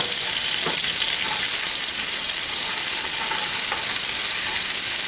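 Bell pepper strips and red pepper flakes frying in hot sesame oil in a nonstick skillet: a steady sizzle, with a few light knocks.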